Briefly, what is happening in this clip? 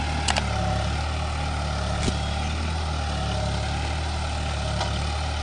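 New Holland 55 hp tractor's diesel engine running steadily under load while pulling a ridger through the soil, with a few light clicks and rattles.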